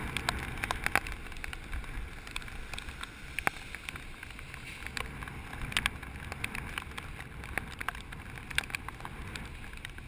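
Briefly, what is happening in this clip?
Bicycle tyres hissing and spraying on a rain-soaked road while riding, with many scattered sharp ticks over the steady hiss.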